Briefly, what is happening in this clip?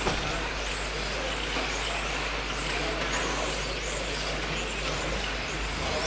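Electric 1:10 RC touring cars racing, their motors giving many overlapping high whines that rise and fall in pitch as they speed up and slow down.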